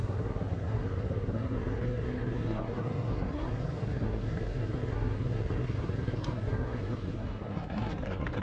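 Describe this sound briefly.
Motorcycle engine running as the bike gets under way.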